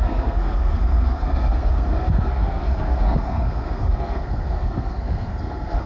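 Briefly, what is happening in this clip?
Boeing 737's jet engines at takeoff power: a steady low rumble through the takeoff roll and lift-off, slowly fading as the aircraft climbs away, with scattered short low thumps.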